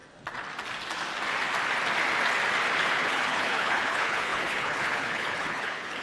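A large audience clapping in an auditorium. The applause breaks out suddenly about half a second in, swells, then slowly dies away near the end.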